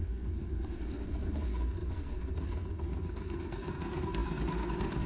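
Ride-on live steam Shay locomotive running along the track: a steady low rumble of the engine and wheels on the rails, with a faint steady tone throughout.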